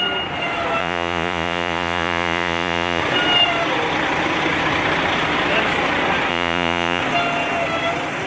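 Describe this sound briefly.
Fire trucks passing in a parade.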